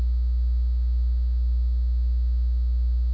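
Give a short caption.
Loud steady low electrical hum.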